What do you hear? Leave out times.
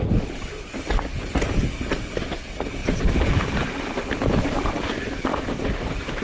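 Mountain bike rattling down a rocky technical trail: a constant rumble of tyres on rock broken by many irregular sharp clicks and knocks from the chain and frame.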